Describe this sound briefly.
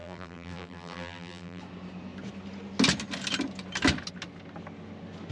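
An engine running steadily at a low hum.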